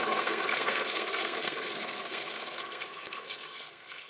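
Kohler Dexter urinal flushing: loud rushing water that surges at the start, runs strong for about three seconds, then eases off near the end.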